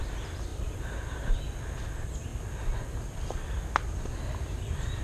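Footsteps of someone walking a dirt forest trail over a steady low rumble, with a sharp click about three and a half seconds in. Birds call faintly in the woods.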